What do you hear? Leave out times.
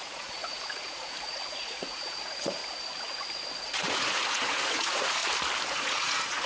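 Feet splashing through a shallow rocky stream in uneven bursts.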